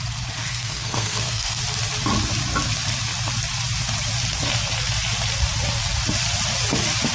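Sliced carrots, green bell pepper and onion sizzling steadily in hot oil in a wok, stirred with a wooden spoon that scrapes and ticks against the pan now and then.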